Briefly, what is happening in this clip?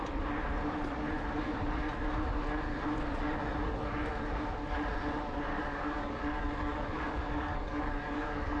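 Steady droning hum with a noisy rush and heavy low wind rumble on the microphone, from riding a bicycle along a path.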